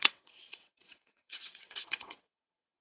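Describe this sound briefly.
Paper inserts and a plastic Blu-ray case being handled: bursts of rustling and crinkling as the cards are picked up and flipped.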